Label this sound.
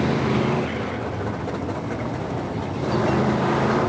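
car engine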